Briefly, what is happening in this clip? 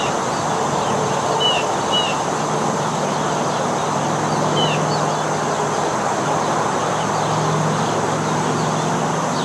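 Field ambience dominated by a steady insect drone.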